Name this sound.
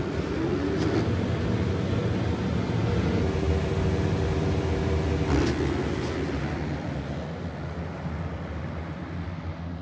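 motocross bikes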